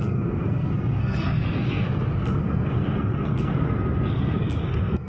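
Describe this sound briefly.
Steady wind, road and engine noise inside the cabin of a moving Suzuki car.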